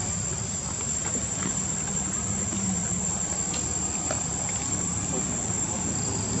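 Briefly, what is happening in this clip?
A steady, high-pitched insect drone over a low background hum.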